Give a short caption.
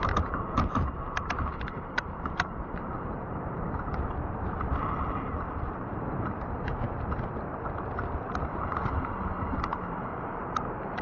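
Riding noise from a fat-tire electric bike: wind buffeting the microphone and rolling noise.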